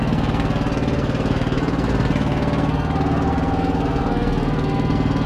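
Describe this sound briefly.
Fishing boat's engine running steadily at a constant speed.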